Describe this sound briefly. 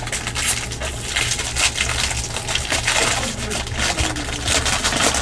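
Foil wrappers of 2016 Bowman Draft super jumbo trading-card packs being torn open and crinkled by hand, a dense run of crackles and rustles.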